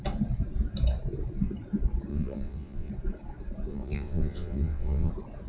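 A few scattered, short clicks of a computer mouse, one of them advancing the presentation slide, over a low, steady room rumble.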